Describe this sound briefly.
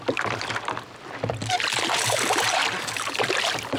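Seawater splashing and slapping against a sailing kayak's hull and outrigger floats in choppy sea, coming in uneven surges.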